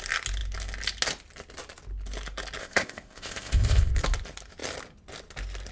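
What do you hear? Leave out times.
Plastic trading-card pack wrapper crinkling and tearing as it is ripped open by hand, in a run of quick crackles.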